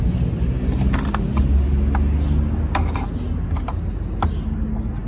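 A few light, scattered clicks and taps of hands handling the plastic parts of a car's side-mirror housing.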